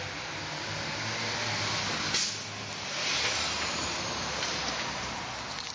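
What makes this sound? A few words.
car engine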